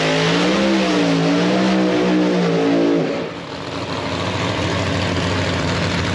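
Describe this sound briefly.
Chevrolet Nova no-prep drag car's engine being revved.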